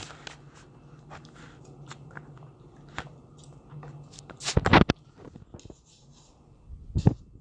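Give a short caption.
A toddler eating with her fingers: chewing and mouth sounds with small clicks and taps.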